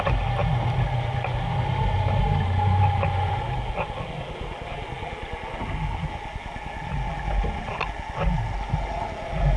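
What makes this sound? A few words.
dredge machinery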